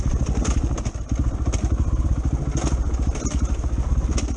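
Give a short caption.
Enduro dirt bike engine running under throttle while riding a rough dirt trail, with knocks and rattles from the bike over rocks and ruts.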